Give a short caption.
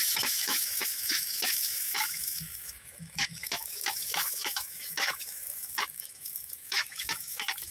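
Pooris deep-frying in hot oil in a kadai: a steady sizzle full of crackling pops, with oil being ladled over a puffing poori.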